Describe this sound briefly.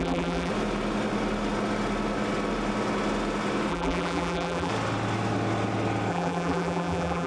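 John Deere 4020 tractor engine running steadily while pulling wagons, heard from the cab.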